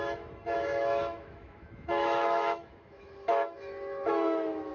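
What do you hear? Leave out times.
Amtrak Pacific Surfliner passenger train rumbling along the rails as it approaches.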